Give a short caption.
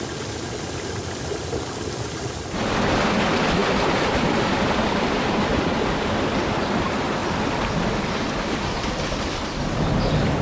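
Steady rushing hiss of steam venting from volcanic fumaroles and hot springs.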